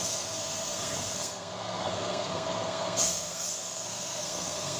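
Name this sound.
spray gun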